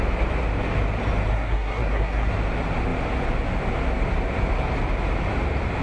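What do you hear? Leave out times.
Steady street traffic noise from cars driving across a cobbled square, with a low rumble of wind on the microphone.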